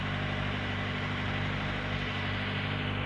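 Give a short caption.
Outrigger fishing boat's engine running steadily with the boat under way.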